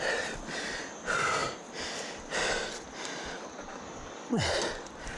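A person breathing hard, with about five heavy exhalations roughly a second apart and a falling, groan-like voiced breath near the end. It is panting from the effort of pushing a loaded touring bicycle up a steep, slippery slope.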